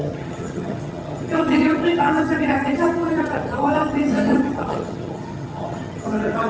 gelsenkirchen-horst, markenstrasse - gelsenkirchen-horst, horster café